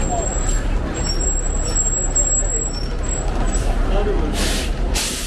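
City bus at a stop, its engine rumbling low, with two short hisses of released compressed air from its air brakes near the end.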